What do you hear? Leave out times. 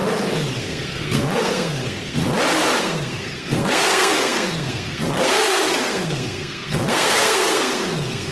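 Honda CBR1000RR inline-four through an Akrapovič slip-on exhaust, free-revved on the stand.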